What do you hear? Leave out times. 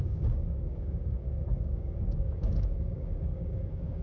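VW Up! 1.0 MPI three-cylinder engine, its intake resonator removed, pulling hard from inside the cabin.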